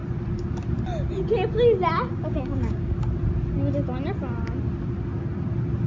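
Short vocal sounds from a person's voice, twice, over a steady low hum and background rumble.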